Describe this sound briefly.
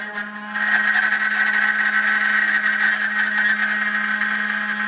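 Desktop CNC engraving machine milling a metal figure: its spindle runs with a steady low hum and a high whine, and the cutting noise rises and falls as the small end mill moves over the workpiece.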